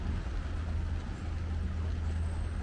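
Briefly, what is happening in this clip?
Steady low rumble of city street traffic over a hiss of background noise.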